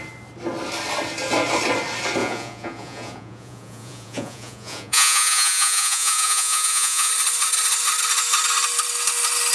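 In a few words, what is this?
band saw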